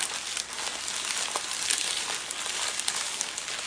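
Paper bag crinkling and rustling as it is handled, with many small crackles throughout.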